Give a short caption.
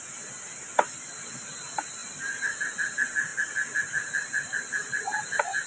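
Knife chopping shallots on a wooden cutting board.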